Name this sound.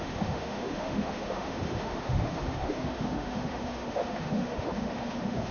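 quad engine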